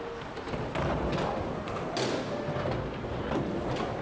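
Skateboard wheels rolling on a skatepark surface, with a sharp clack of the board about a second in and several more knocks and slaps of the board landing or hitting obstacles through the rest.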